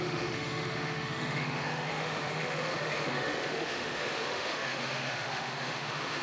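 Metra commuter train passing close by: the diesel locomotive's engine gives a steady low hum, then the bi-level gallery coaches roll past with a steady rush of wheel and rail noise.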